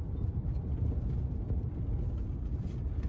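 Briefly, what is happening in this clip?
Car driving on the highway, a steady low rumble of engine and road noise.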